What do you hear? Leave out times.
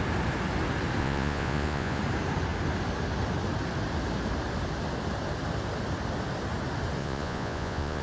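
Big ocean surf breaking along a sandy beach: a steady, continuous wash of noise, heaviest in the low end, with no single wave or other event standing out.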